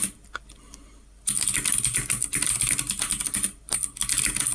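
Typing on a computer keyboard. A few keystrokes come first, then a pause of about a second, then a fast run of keystrokes lasting about two seconds, a short break, and more keys near the end.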